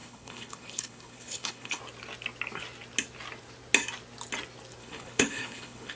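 Metal fork clicking and scraping against a plate as food is stirred and scooped, with several irregular sharp clicks, the loudest about three and a half and five seconds in. Soft chewing sounds lie between the clicks.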